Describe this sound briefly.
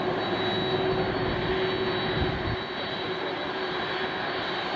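Boeing 747-400 freighter's four jet engines running at taxi power: a steady whine over a dense rushing noise with a hum beneath.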